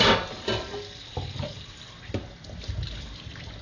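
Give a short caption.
Wooden spoon stirring chopped herbs in hot water in a clay pot, the water sloshing.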